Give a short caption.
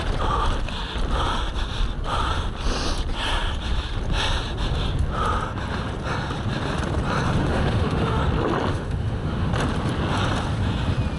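Mountain bike ridden hard down a dirt race track: steady wind buffeting and tyre rumble.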